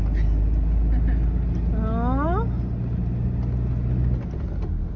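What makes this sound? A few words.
motorhome engine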